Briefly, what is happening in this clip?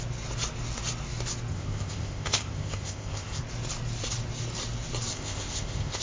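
A stack of baseball trading cards being flipped through by hand: a quick, irregular string of light flicks and slides of card against card, over a steady low hum.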